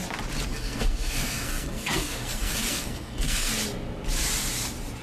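Rustling and crinkling of a rolled, film-covered diamond-painting canvas as it is unrolled and smoothed flat by hand on a light pad, with a single soft knock about two seconds in.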